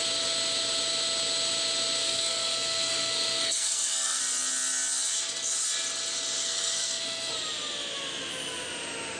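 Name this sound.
table saw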